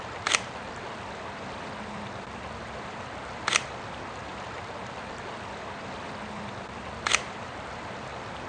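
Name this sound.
camera shutter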